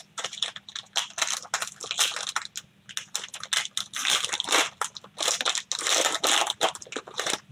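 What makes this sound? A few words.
foil wrapper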